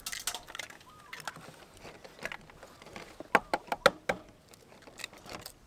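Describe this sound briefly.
Duck eggshells being cracked and peeled by hand: irregular small clicks and crackles, with now and then a louder tap of egg or shell on a steel bowl.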